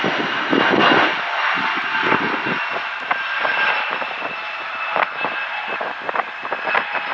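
Bombardier CRJ200 regional jet's two rear-mounted turbofans at takeoff thrust during the takeoff roll: a steady jet hiss with a high whine. From about halfway on, wind buffets the microphone in sharp crackles.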